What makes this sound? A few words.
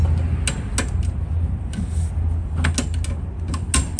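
metal chain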